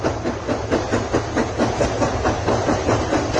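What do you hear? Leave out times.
Steam locomotive coming closer, its exhaust chuffing in rapid, even beats that grow steadily louder.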